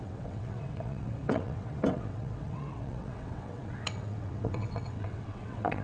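Two sharp metallic clinks about half a second apart, then a few lighter taps, from a goldsmith's steel tools striking metal on the bench, over a steady low hum.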